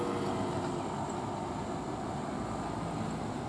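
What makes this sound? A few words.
police siren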